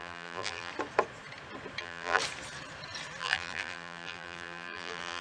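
Irregular light clicks and taps, a dozen or so scattered unevenly, the sharpest about two seconds in, over a faint steady hiss.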